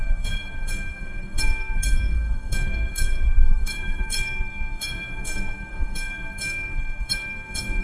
Czech Rep., Olomouc, Litovelska str., grade crossing
a grade crossing at night
Olomouc, Czech Republic